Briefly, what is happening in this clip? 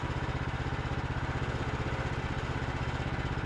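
Small gas engine of a Woodland Mills portable bandsaw sawmill running steadily, not cutting.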